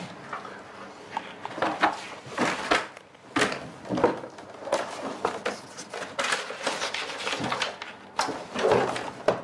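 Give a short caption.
Office desk handling: document folders and papers set down, shifted and leafed through, with repeated knocks and clatter like a desk drawer opening and closing.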